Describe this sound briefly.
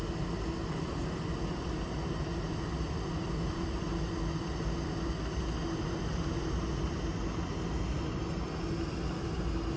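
Cabin noise inside a Boeing 747-400 taxiing: a steady low rumble from the engines at taxi power, with a faint steady hum over it.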